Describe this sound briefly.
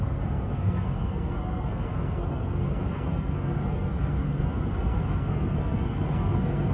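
Steady running rumble of an MRT metro train on elevated track, heard from inside the leading car, with no pauses or sudden changes.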